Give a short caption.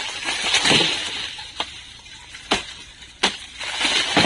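Blade chopping sugar cane: sharp strikes at irregular intervals, with longer rustling swishes between them.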